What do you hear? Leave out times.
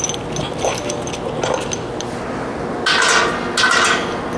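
Loose brass wing nuts clinking and jingling together in a gloved hand as they are put back onto the studs of a stainless steel filter housing lid.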